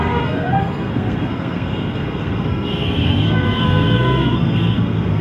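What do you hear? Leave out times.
Dense, jammed road traffic: truck and auto-rickshaw engines running together in a steady din.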